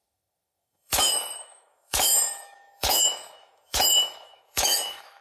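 Five .22 LR pistol shots from a Smith & Wesson 422, starting about half a second in and coming about one a second. Each shot is followed at once by the ringing clang of the bullet hitting a steel target.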